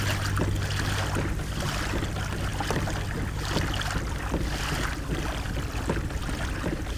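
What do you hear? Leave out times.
Water swishing and lapping along the hull of a pedal-drive kayak under way on calm sea.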